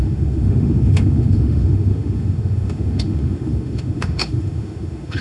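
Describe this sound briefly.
Small whittling knife cutting into a hand-held wooden carving: a handful of faint, sharp snicks as the blade slices off thin shavings, spaced irregularly, over a low rumble.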